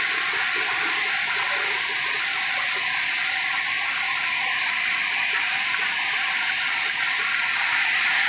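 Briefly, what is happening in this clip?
Steady rushing water spray and hiss from a continuous tunnel sterilizer and cooling section spraying glass jars of peaches on a mesh belt.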